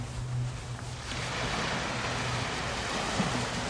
Soundscapes > Nature
I went on a short walk down to the beach around a mile from my house. A plane flies above at the start of the clip. Great audio from iPhone 15 internal mic